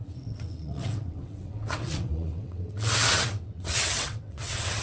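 Hands scooping, crumbling and rubbing damp red sand paste against a plastic basin, making gritty swishing strokes. The two loudest come about three and four seconds in.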